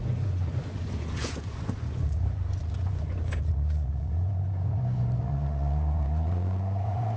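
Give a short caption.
Fiat 500 Abarth's 1.4 turbo four-cylinder through a Skytune aftermarket exhaust, heard from inside the cabin. It accelerates through several gears, its pitch climbing and dropping back at each shift.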